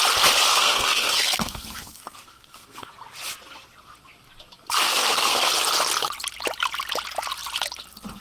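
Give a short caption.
Water splashing and sloshing as raw chicken wings are washed by hand in a basin of water.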